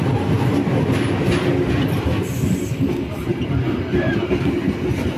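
Local passenger train running along the track, heard from aboard: a steady low rumble of wheels on rails and running gear.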